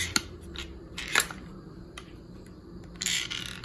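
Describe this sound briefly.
Plastic mouse trap being handled and worked on: irregular hard plastic clicks and taps as its parts are fitted, with a couple of brief scraping sounds.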